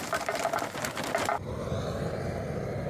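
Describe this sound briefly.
Charcoal briquettes poured from a bag clattering into the metal firebox of a portable charcoal grill, a quick run of knocks.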